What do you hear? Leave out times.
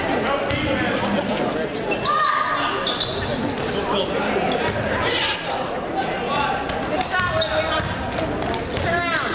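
A basketball bouncing on a hardwood gym floor during play, amid the continuous chatter and calls of players and spectators in a large gym.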